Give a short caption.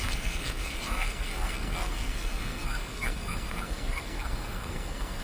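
Wind rumbling on the microphone over open water.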